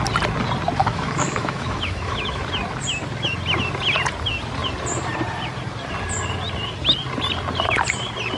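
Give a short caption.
A brood of ducklings peeping.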